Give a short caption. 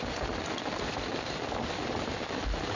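Heavy rain falling steadily, a dense even hiss, with a few sharp clicks scattered through it.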